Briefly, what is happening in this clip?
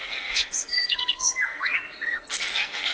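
Brown thornbill singing: bursts of rapid, high twittering notes with quieter gaps between, among a background chorus of other birds including gang-gang cockatoos, a grey shrike-thrush and honeyeaters. Several short harsh, rasping calls are mixed in.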